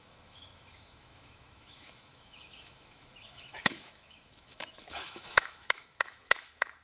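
A single sharp knock about three and a half seconds in, then a man clapping his hands, six sharp claps about three a second, near the end.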